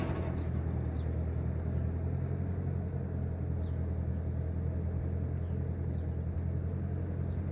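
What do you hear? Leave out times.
New Holland 1282 Haycruiser self-propelled baler's four-cylinder 170 cubic inch Ford engine running steadily as the baler drives slowly down off a trailer.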